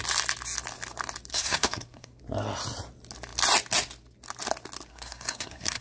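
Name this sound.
card pack wrapper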